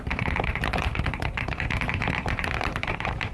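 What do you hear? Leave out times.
Fast, continuous typing on mechanical keyboards.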